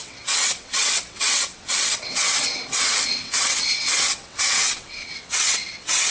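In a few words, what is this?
spray paint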